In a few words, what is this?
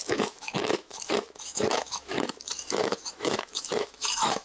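ice chewing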